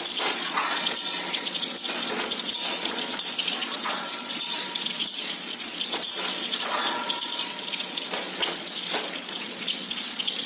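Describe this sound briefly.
Watery dal and vegetables heating in an aluminium kadai over a gas flame, a steady hiss and bubble, with a plastic spatula stirring and scraping against the pan now and then.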